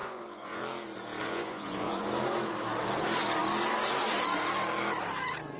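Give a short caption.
Car engine revving up and down repeatedly while its rear tires spin and skid in circles.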